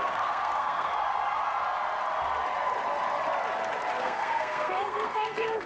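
Studio audience applauding and cheering, a steady wash of clapping, with a voice coming in near the end.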